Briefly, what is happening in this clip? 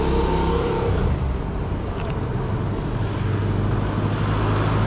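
Town street traffic: several cars pass one after another, their low engine and tyre rumble swelling and fading over a steady background of street noise.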